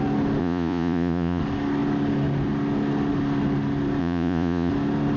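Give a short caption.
Yamaha 115 hp outboard motor running hard at a steady pitch, driving the motorboat at speed across open water.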